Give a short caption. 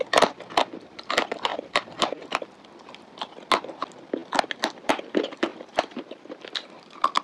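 Close-up crunching and crackling of chalk being bitten and chewed in the mouth, with many sharp, irregular crackles throughout.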